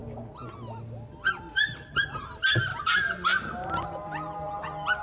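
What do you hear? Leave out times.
Several Siberian husky puppies whining and yipping.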